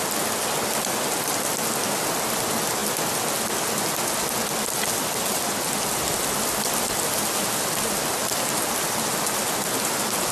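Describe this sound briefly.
Steady rainfall: an even hiss of rain with many small, scattered drop ticks.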